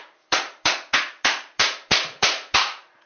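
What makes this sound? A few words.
hammer on coconut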